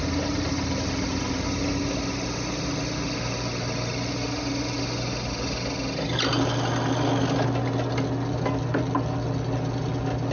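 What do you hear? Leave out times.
Benchtop drill press motor running steadily while the bit drills a quill-pen hole into a turned cedar block.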